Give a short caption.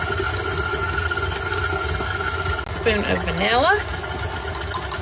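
KitchenAid stand mixer running steadily, its paddle beating softened butter and brown sugar in a steel bowl.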